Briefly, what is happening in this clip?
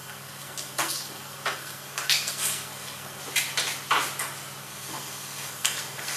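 Scattered light clicks, taps and rustles, irregular and about a dozen in all, from people handling things in a quiet classroom, over a steady low hum.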